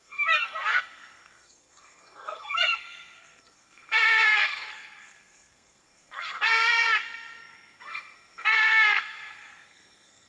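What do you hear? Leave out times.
Red macaw (arara-vermelha) squawking.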